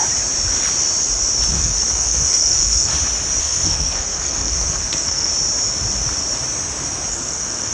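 Steady high-pitched drone of forest insects, crickets or cicadas, with low rumbling underneath through the middle.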